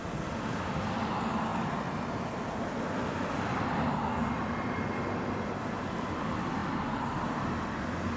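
Steady road traffic noise: car engine and tyre sound on the road.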